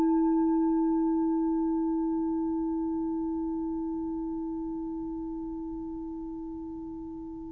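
A struck singing bowl ringing out: one steady low tone with fainter higher overtones, fading slowly and evenly until it has almost died away by the end.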